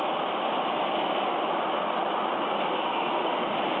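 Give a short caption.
Radio-controlled model landing craft and tanks running: a steady, even mechanical noise with no breaks.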